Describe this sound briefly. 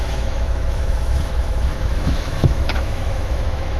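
Steady low rumble of wind on the microphone.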